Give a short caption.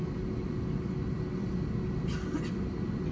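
Steady cabin roar of an Airbus A321-231's IAE V2500 turbofan engines and airflow, heard inside the passenger cabin in flight, with a steady hum that drifts slightly lower.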